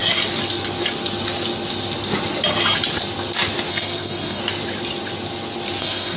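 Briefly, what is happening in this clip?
Pork broth ladled out of a cooking pot and poured through a small plastic strainer into a bowl: a soft trickle of liquid, with a few sharp clinks of the metal ladle against the pot and strainer.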